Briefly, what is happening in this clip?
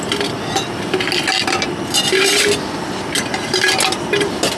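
Tableware being handled.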